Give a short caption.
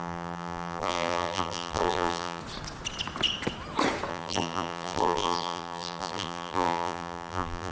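Tennis rally on a hard court.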